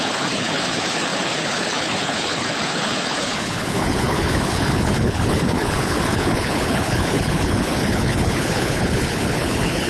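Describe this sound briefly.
A river in flood: fast, turbulent muddy water making a steady dense rushing noise.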